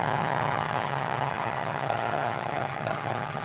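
Large stadium crowd applauding and cheering, slowly fading, until the sound cuts off suddenly near the end.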